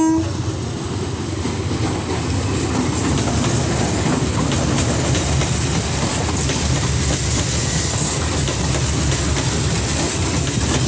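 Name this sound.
train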